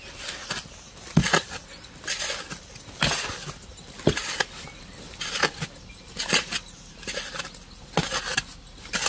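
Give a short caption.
A blade chopping wood in irregular, sharp strikes.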